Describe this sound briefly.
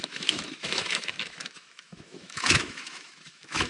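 Dead branches and twigs rustling, scraping and clattering as they are picked up by hand and piled onto a sled, with a few sharp cracks and knocks.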